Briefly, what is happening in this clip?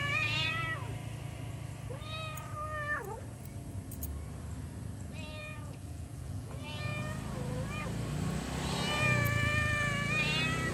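Domestic cat meowing over and over, about fifteen calls, some short and some drawn out, each bending up and down in pitch: the calls of a mother cat calling her kittens.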